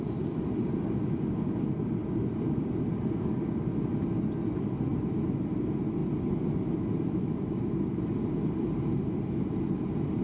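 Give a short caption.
Steady cabin noise of a jet airliner in flight, heard at a window seat: a dense, even low rumble of engines and rushing air, with a faint steady tone above it.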